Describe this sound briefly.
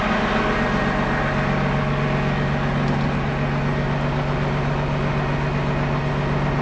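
Heavy tow truck's diesel engine running with a steady, even drone.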